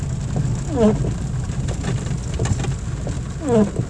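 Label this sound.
windscreen wiper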